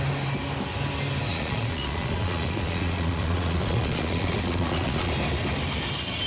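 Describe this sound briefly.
A CSX freight train's steel-wheeled gondola cars rolling past close by: a steady rumble and rattle of wheels on rail.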